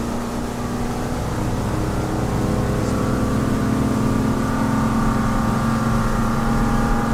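The Chaparral 276 SSX's Volvo Penta 8.1-litre V8 sterndrive running steadily with the boat on plane, heard at the helm over the rush of wind and water. The engine drone firms up and gets slightly louder over the first couple of seconds as the boat settles.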